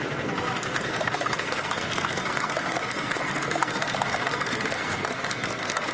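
Eggs being beaten by hand in a small steel cup, the utensil clicking rapidly and continuously against the metal.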